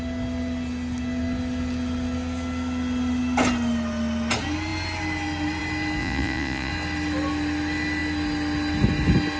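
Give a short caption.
Hydraulics of a Stellar 7621 truck-mounted crane running as the boom is operated: a steady machine whine that shifts up or down in pitch each time a crane function is switched, with a click at most changes.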